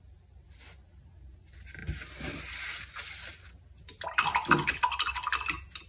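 A canvas panel being slid and turned on a cardboard work surface: a rubbing scrape, then a quick run of scratchy clicks as it drags.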